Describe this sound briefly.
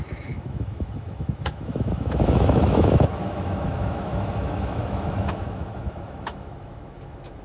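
1996 Honda Acty mini truck's small three-cylinder engine running, heard from inside the cab, its pitch stepping up and down a few times as it is revved.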